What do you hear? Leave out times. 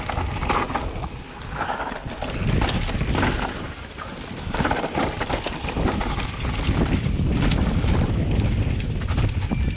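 Vitus Sommet CRX mountain bike descending a dirt singletrack: wind buffeting the bike-mounted camera's microphone as a heavy rumble, with tyres on the dirt and frequent knocks and clatter from the bike over bumps.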